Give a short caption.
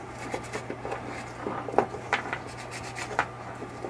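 Cloth rubbing over a pinball chime-box coil as it is wiped clean of coil dust, with scattered light clicks and knocks as the coil and small metal parts are handled on the workbench.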